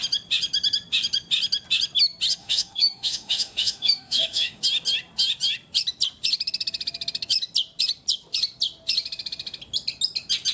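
Caged long-tailed shrike (cendet) singing continuously at speed: a rapid run of short, sharp high notes, several a second. The run is broken by two longer unbroken trills, about six and a half and nine and a half seconds in.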